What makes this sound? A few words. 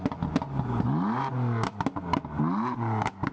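car exhaust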